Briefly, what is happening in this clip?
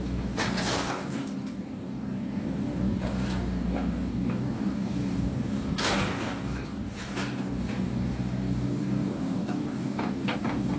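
Hydraulic excavator's diesel engine running steadily, its pitch shifting with hydraulic load, as the demolition shear attachment cuts and crushes scrap metal roo bars. Several sharp metallic cracks and clanks come through when the jaws bite through the metal.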